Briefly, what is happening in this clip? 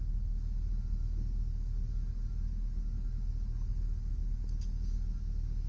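The 2003 GMC Sierra 2500HD's 6.0-litre V8 idling steadily, a low even rumble.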